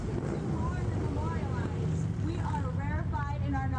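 A woman's voice reading a poem aloud into a microphone, over a steady low motor drone, with one sharp click right at the start.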